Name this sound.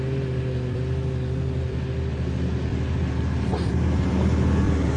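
engine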